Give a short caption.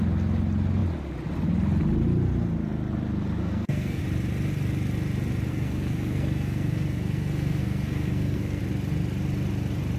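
Small boat's gasoline motor running steadily at idle speed, a low even hum.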